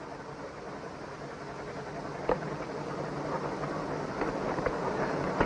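Steady mechanical rumble of a motor boat's engine underway, growing louder as it goes, with a sharp knock about two and a half seconds in.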